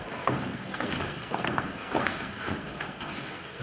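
Footsteps of several children walking across a wooden stage floor: a scatter of irregular light knocks of shoes on the boards.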